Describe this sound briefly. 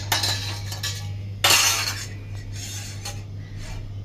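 Metal dishes and utensils clattering and clinking in several short bursts.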